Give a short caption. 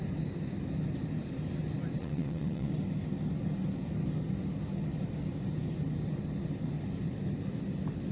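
Steady low drone inside a jet airliner's cabin as it moves away from the gate and taxis across the apron.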